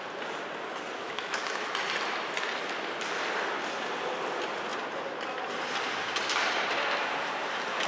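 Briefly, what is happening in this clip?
Ice hockey play: skate blades scraping the ice, with scattered sharp knocks of sticks and puck.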